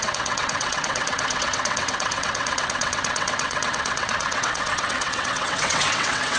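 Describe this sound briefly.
Electric-motor-driven crank-wheel mechanism with flapping arms running at speed, its linkage and aluminium frame giving a rapid, even mechanical clatter.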